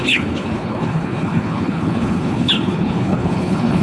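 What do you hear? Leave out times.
Female boat-tailed grackle calling and singing.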